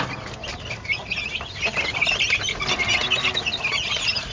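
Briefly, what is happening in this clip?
A crowd of young chickens peeping and cheeping continuously, many overlapping high calls.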